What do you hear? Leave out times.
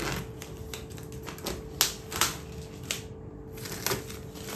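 Phone packaging being handled.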